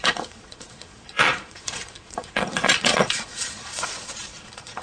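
Small objects being handled and set down on a shop counter: one sharp knock about one and a half seconds in, then a quick cluster of clicks and clatter a second later.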